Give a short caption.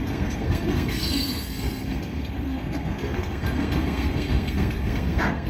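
Freight train of loaded flatcars rolling past: a steady rumble and clatter of steel wheels on rail.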